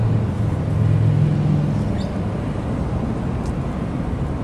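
Steady road traffic noise, with the low hum of a passing vehicle's engine that fades away about two seconds in.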